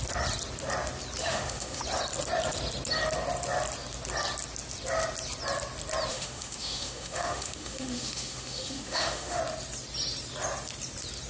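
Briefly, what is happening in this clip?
Tabby cat chewing and smacking wet cat food from a plastic dish close to the microphone, with fine wet clicks throughout.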